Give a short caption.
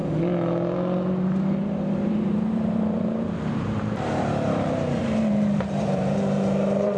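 Car engines accelerating away one after another, revving up through the gears: the pitch climbs and drops sharply at each shift, several times over, with more than one engine heard at once.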